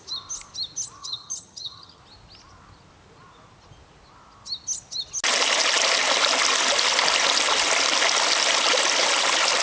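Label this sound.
bird, stream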